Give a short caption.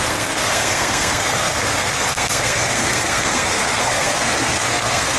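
Floodwater running steadily through woodland like a shallow stream, an even rushing of moving water. Several sharp snaps break through it.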